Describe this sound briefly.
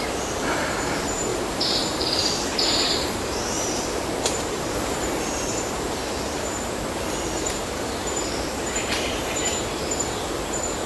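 Forest ambience: an insect's high, thin trill repeating in short pulses.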